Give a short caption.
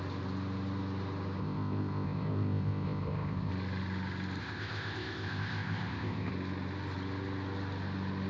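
Toro Recycler walk-behind lawn mower's engine running steadily while mowing.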